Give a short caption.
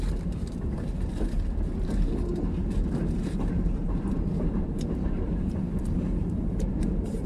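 Freight train cars, covered hoppers and tank cars, rolling past: a steady low rumble of steel wheels on rail with scattered clicking over the rail joints.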